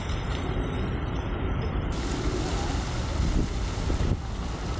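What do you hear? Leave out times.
Fountain water pouring from spouts and splashing into the pool, a steady rushing noise, with low wind rumble on the microphone.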